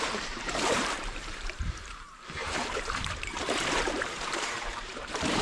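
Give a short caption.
Water splashing and lapping in a steady, repeating rhythm, with wind on the microphone.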